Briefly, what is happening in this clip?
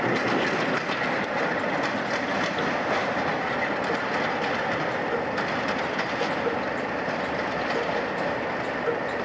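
Diesel locomotive engine running steadily as the locomotive moves along the tracks.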